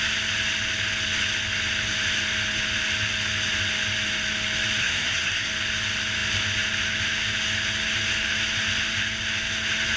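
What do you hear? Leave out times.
Suzuki GSX-R 600 inline-four engine droning at a steady highway cruise, its pitch nearly constant and creeping up slightly, under heavy wind rush on the microphone.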